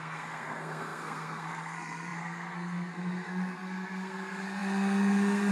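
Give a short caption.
2003 Honda Civic EX coupe's D17A2 1.7-litre four-cylinder, breathing through an uncatted DC 4-2-1 race header and an Invidia catback, driving toward and past.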